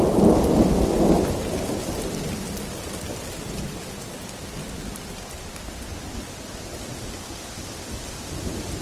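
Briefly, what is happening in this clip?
Steady rain falling.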